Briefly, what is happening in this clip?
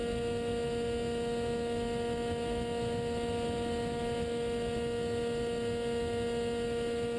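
HobbyKing Bixler RC plane's brushless electric motor and pusher propeller running at steady throttle.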